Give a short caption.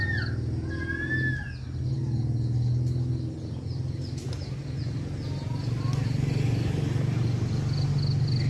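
Village outdoor ambience.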